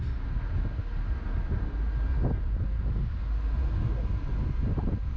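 Steady low rumble of a passenger ferry under way, with wind buffeting the microphone.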